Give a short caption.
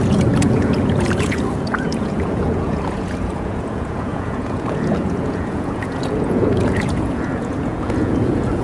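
Paddle strokes and water sloshing around a two-seat inflatable kayak, a steady watery wash.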